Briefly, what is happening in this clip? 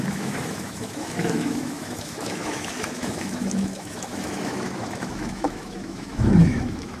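Water trickling and splashing as African bush elephants drink at close range, water spilling from their trunks back into the waterhole.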